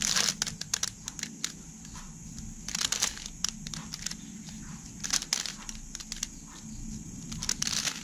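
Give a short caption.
Plastic 3x3 Rubik's cube being turned by hand, its layers clicking as they rotate.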